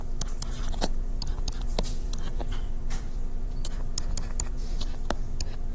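Stylus pen on a touchscreen while drawing: a string of light, irregular taps and scratches, over a steady low hum.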